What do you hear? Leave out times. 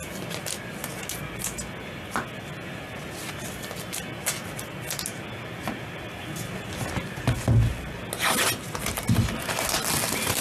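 Trading card pack wrappers being torn open and crinkled, with light clicks and taps of cards being handled.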